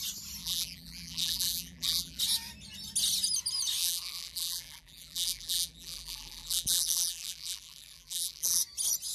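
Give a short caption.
Red lorikeets calling: rapid, high-pitched chirps and harsh squawks that come in stretches with short pauses.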